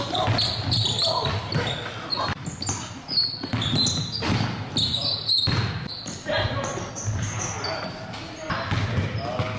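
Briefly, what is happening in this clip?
Basketball bouncing on a hardwood gym floor, irregular knocks, with players' voices throughout, echoing in a large gym.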